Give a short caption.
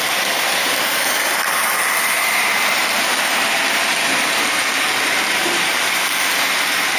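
HO-scale model train rolling along its track, a steady hissing rattle of small wheels on the rails, with a few sharp clicks.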